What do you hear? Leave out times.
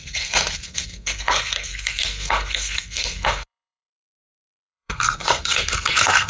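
Paper origami pop-it bubbles being pressed in quick succession, giving a run of irregular crisp paper clicks and crinkles.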